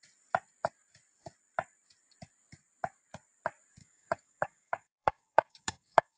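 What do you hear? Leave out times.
Stone pestle pounding red chilies and salt in a stone mortar.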